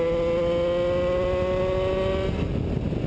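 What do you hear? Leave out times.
Honda CR125 two-stroke single-cylinder engine of a shifter kart, heard onboard at full throttle. Its pitch repeatedly climbs and drops back as it is shifted up through the gears.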